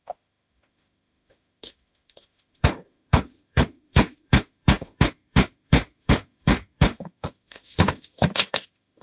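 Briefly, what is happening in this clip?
Pestle working spices in a cobek mortar.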